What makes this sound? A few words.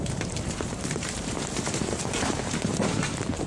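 explosion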